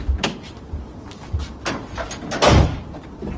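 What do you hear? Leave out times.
Knocks and clunks of gear being packed into the back of a Mitsubishi ute.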